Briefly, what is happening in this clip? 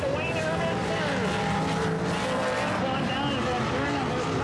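Several dirt-track stock cars' V8 engines running hard in a race, their pitch rising and falling as the cars accelerate down the straights and lift into the turns, with more than one engine heard at once.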